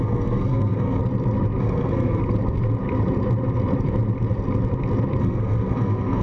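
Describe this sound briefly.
Steady low rumble of wind buffeting a handlebar-mounted GoPro on a moving bicycle, mixed with tyre noise on a paved path.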